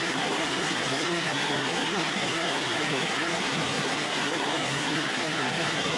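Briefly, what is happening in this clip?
Water pouring steadily from a spout and splashing into a shallow stream as a man rinses his head under it, with small cascades trickling over the rocks behind.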